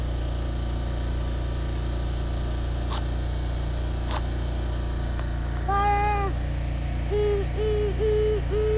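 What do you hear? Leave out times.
Two quick scratches of a match struck on the side of its box.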